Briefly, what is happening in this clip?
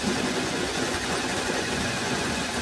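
Cordless drill boring into the steel of a railroad spike in two runs.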